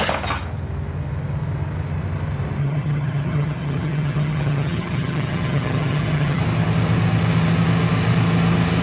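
A dense, steady low rumbling drone with a deep hum, swelling slowly louder. A brighter, busier sound over it fades out about half a second in.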